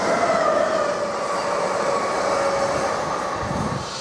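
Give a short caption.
Class 90 electric locomotive-hauled Mark 3 passenger trains passing at speed on electrified main line: steady wheel-on-rail rumble with a held whine that slowly falls in pitch.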